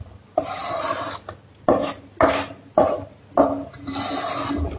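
A spoon stirring thick rice-and-coconut appam batter in a stainless steel bowl, knocking and scraping against the bowl's sides with each stroke, a sharp knock roughly every half second to second with softer scraping in between.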